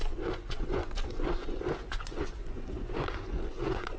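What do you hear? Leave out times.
Close-miked crunching and chewing of soft, frosty white ice dusted with matcha powder: many irregular crisp crunches and crackles.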